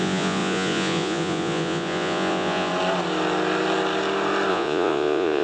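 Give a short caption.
Two street-race cars launching from a standing start and accelerating hard away, engines revving up. The engine pitch drops and climbs again several times as they shift through the gears.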